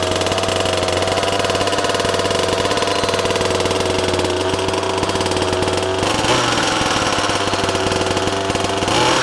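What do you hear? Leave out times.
Carson Comanche's small two-stroke model engine with a tuned pipe, running just after a cold start.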